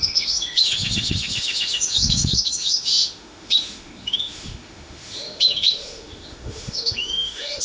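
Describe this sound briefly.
House finch × canary hybrid singing.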